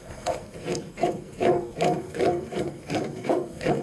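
Rhythmic metal-on-metal rasping squeaks, about two to three a second, as a fastener on the bandsaw's blade-guide adjusting slide is turned loose by hand.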